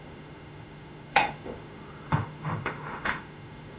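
Small containers handled and set down on a tabletop: one sharp click about one and a half seconds in, then a quick cluster of lighter knocks and clicks.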